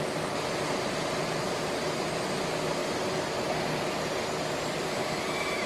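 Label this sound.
machinery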